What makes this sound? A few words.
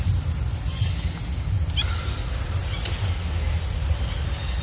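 animal calls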